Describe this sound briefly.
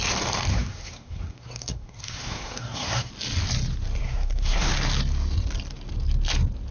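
Dry soap crushed in bare hands: crisp crunching and crumbling in irregular bursts as a bar is broken apart and squeezed into crumbs among thin soap stripes.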